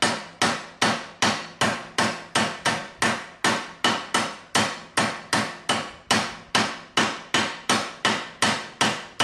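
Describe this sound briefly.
Hand hammer striking red-hot steel rebar that is bent over a steel block held in a bench vise.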